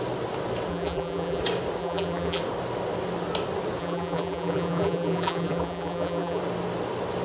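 Sheet of origami paper handled and folded by hand, with a few short sharp paper crinkles and snaps, over a steady hum and hiss like a running fan.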